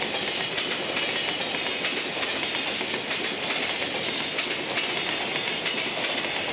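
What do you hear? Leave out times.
Freight train passing close by.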